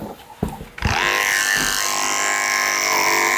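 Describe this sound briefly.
Electric dog grooming clippers with a number 4 blade running in a steady hum as they clip a Yorkshire terrier's coat.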